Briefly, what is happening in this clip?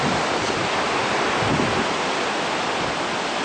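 Ocean surf washing in over a rocky shoreline: a steady hiss of breaking waves.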